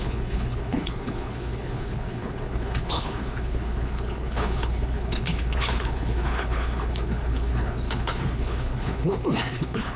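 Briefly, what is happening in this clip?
Eating at a table: light clicks and taps of chopsticks and spoons against bowls over a steady low hum.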